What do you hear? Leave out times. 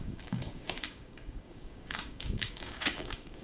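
Cardboard graphics-card box being handled.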